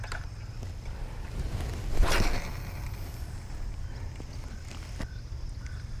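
A brief, loud whoosh about two seconds in, over a low steady background hum with a few faint clicks.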